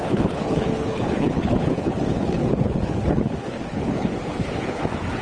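Wind buffeting the microphone over the rush of water churning in the wake of a sailing yacht under way.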